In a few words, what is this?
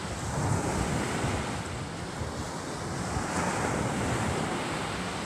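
ocean waves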